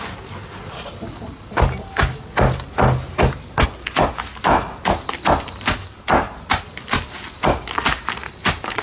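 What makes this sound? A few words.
knife chopping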